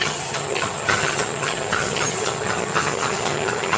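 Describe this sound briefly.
A 7¼-inch gauge live-steam Black 5 locomotive running with a load of 14, with a steady rush of steam and rapid clicking of wheels on the rails.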